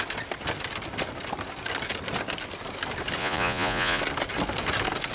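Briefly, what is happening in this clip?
A horse-drawn wagon on the move.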